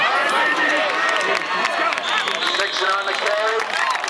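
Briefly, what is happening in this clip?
Football spectators shouting and cheering, many voices at once.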